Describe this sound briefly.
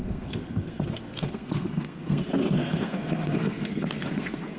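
Scattered, irregular light clicks and knocks of hands handling fishing tackle in a small boat while a soft-plastic crappie jig is rethreaded on its hook.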